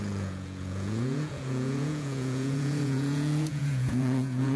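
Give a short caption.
Engine of a classic open two-seater trials car revving hard as it pulls away across muddy grass.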